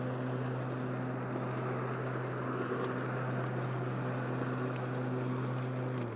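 Powersmart 80-volt cordless 26-inch twin-blade mower running, a steady electric-motor hum over the rush of the blades cutting grass and leaves. Near the end the motors wind down quickly and stop.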